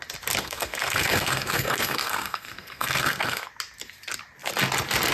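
Hands rummaging through small hardware: irregular crinkling and rustling with light clicks of small parts, coming in short bursts with brief pauses.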